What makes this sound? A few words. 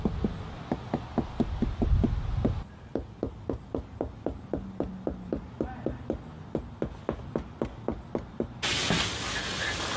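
hose spray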